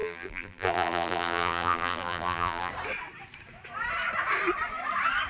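Laughter and excited voices in two loud spells, with a short lull in between.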